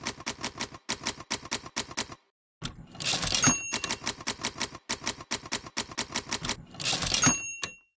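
Mechanical typewriter keys striking in quick runs, about six or seven keystrokes a second. Twice, a carriage-return sweep ends in a ringing bell ding, about three and a half seconds in and again near the end.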